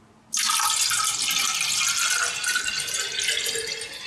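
Liquid plant-fertiliser solution poured from a five-litre bottle into a plant saucer. The pour starts suddenly about half a second in and tapers off near the end.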